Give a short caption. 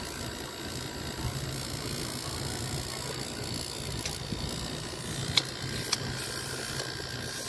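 Panasonic inverter outdoor unit's R32 compressor running with a steady low hum while it pumps the system down, drawing under one amp.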